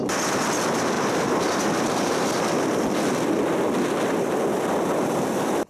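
Loud, steady rush of wind and motor noise from a moving motorbike carrying two riders. It starts abruptly just after the beginning and cuts off suddenly near the end.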